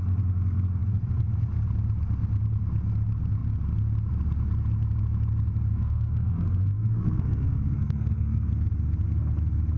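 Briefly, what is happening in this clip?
Light aircraft's piston engine and propeller running steadily at low power, heard from inside the cabin.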